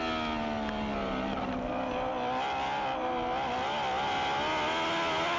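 Onboard sound of a dwarf car's motorcycle engine racing: the revs fall for about two seconds as the driver lifts off, then climb back and hold high as he gets back on the throttle.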